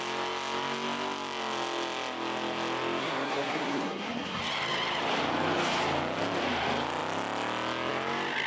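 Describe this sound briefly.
A car sliding in a drift pit.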